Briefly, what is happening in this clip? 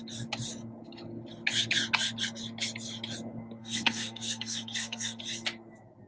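A small Distress ink pad being rubbed back and forth on a hand brayer's roller to ink it.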